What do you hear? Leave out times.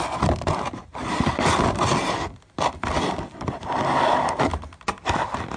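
Clear plastic packaging insert being handled and pried apart to free a vinyl figure: crinkling and crackling with many sharp clicks.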